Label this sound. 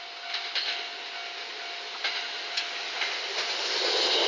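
train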